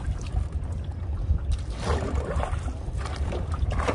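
Canoe paddle strokes splashing and pulling through lake water, two clear strokes about two seconds apart, over a steady low rumble.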